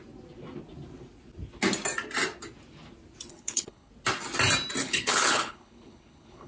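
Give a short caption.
A glass, a spoon and a fork set down on a large stainless-steel serving tray.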